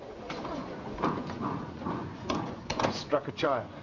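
A door bangs and knocks, with scuffling, as people push through a doorway. Indistinct voices come in near the end.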